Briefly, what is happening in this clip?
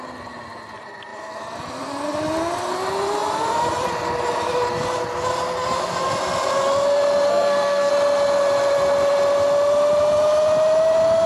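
Sur-Ron X electric dirt bike's motor and chain drive whining as it rides.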